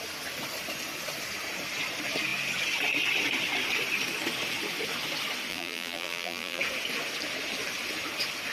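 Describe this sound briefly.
Water spraying from a pipe and splashing into a fish pond.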